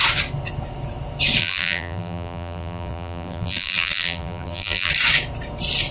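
Thin paper pages of a Bible rustling as they are turned, in about five short swishes.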